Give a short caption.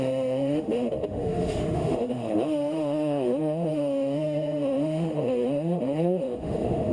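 Dirt bike engine heard from the rider's helmet camera, revving up and down hard as the bike is ridden around a motocross track, its pitch rising and falling again and again through the laps.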